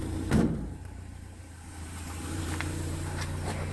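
A single loud thump in the car's boot about half a second in, over a steady low hum.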